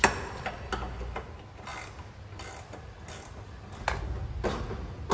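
Scattered sharp clicks and light knocks, about ten at uneven intervals with the first the loudest, over a low hum.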